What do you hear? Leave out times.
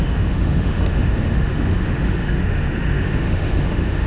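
Steady low rumble of outdoor background noise with a faint, steady high hum running through it.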